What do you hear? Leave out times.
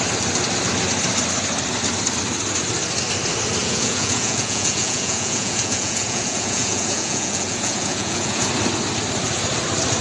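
Engine-driven rice thresher running steadily.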